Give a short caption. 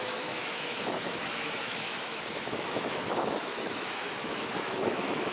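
Kintetsu limited express train running past on the adjacent track.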